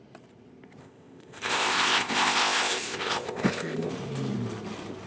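Trading-card packaging, pack wrappers, being crumpled by hand. There is a loud crinkling rustle for about two seconds that then tapers off, and a short laugh comes near the end.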